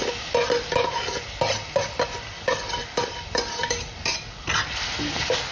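Steel spoon scraping and clinking against a steel bowl and kadhai as cooked sprouted horse gram is tipped into a pan of masala, with many sharp clinks over a steady sizzle from the hot pan.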